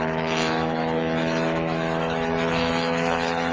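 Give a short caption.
Piston-engine propeller airplane droning steadily, its pitch holding nearly constant.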